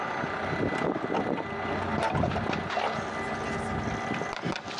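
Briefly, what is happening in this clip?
Eight-wheeled armoured personnel carrier's engine running as it drives, loudest and densest from inside the cab.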